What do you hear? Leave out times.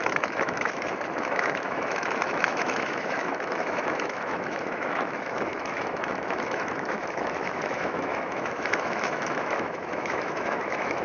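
Steady rushing noise of a tricycle's wheels rolling fast on asphalt, mixed with wind, heard through a helmet-mounted action camera's microphone.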